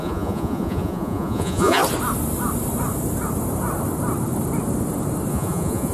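A long fishing rod swishes through the air in an overhead cast about two seconds in, followed by a faint, steady high hiss of line peeling off the spinning reel for several seconds.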